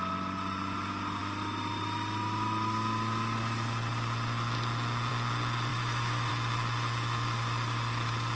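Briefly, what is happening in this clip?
A road vehicle's engine running as it drives along.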